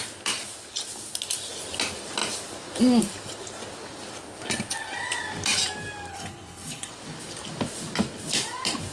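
Spoons clinking and scraping on plates during a meal, in many short sharp clicks. A rooster crows once, fainter, about four and a half seconds in.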